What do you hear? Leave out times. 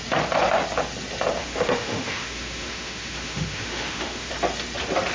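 Kitchen food preparation: a knife knocking on a cutting board as vegetables are cut, and plastic food containers and lids being handled and set down, in irregular clusters of knocks over a steady hiss.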